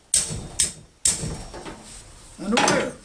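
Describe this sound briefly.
A hand tool striking a length of bare number 12 copper wire stretched taut from a bench vise, beating it straight.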